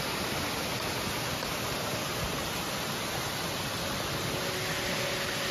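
Small waterfall and stream splashing down a mossy rock face: a steady, even rush of falling water.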